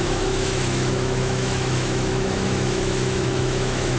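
Fishing boat's engine running steadily at cruising speed under way, with the rush of the wake and wind over it.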